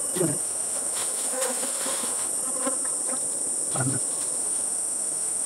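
Insects shrilling in a steady high-pitched chorus, with bees buzzing around their opened nest in a tree hollow during a honey harvest. Two brief low sounds come about a second and about four seconds in.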